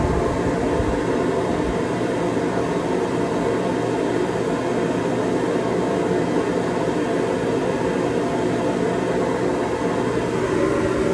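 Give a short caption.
Shower running: a steady hiss of water spray, with no pause or change.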